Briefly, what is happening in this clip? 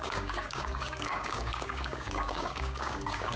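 Several puppies eating from bowls, with quick, irregular wet smacking and lapping.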